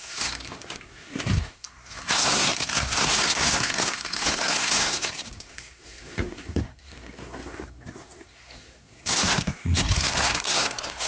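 Tissue paper rustling and crinkling as sneakers are unwrapped from a shoebox, in uneven bouts: a long loud stretch about two and a half seconds in and a sharp one around nine and a half seconds in.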